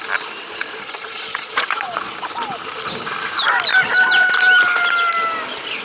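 A rooster crows once, a long call of about two seconds in the middle that is the loudest sound, over quick high chirps of small birds. A few sharp clicks come about two seconds in.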